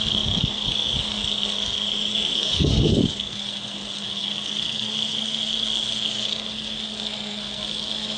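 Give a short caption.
A weak 12 V DC cooling fan from a switch-mode power supply, running with a steady hum and airy whine while its speed ramps up and down. This is the sign of a worn, binding bearing, which the owner suspects is making the power supply overheat and cut out.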